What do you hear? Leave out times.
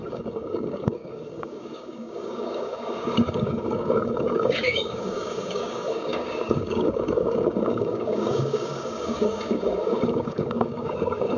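Underwater sound in a swimming pool.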